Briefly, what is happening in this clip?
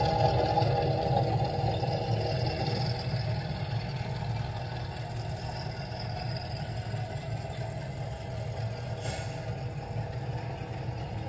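Model Amtrak P42 diesel locomotive and passenger cars running along the layout's track.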